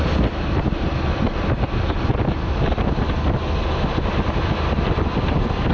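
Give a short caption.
Wind rushing over an outside-mounted microphone, with the diesel engine of a Hino semi-truck pulling a wood-chip trailer running steadily underneath along with road noise, at cruising speed.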